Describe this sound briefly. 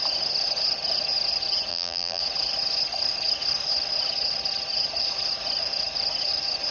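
Night insect chorus: a steady, high-pitched, rapidly pulsing trill that holds unchanged throughout.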